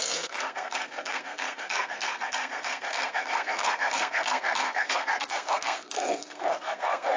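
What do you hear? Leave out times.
Kitchen knife chopping vegetables on a wooden cutting board.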